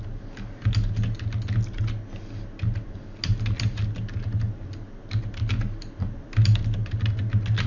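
Typing on a computer keyboard: irregular runs of keystroke clicks, over a low hum that comes and goes.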